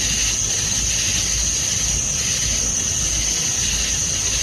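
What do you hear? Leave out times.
Nighttime insect chorus: a steady, faint high-pitched trill, with softer pulsing chirps repeating beneath it.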